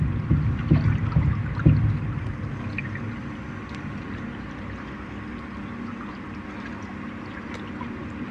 peer, barreiro
still boat on the peer of barreiro deep at night
Barreiro, Portugal, 10 September 2011, 15:01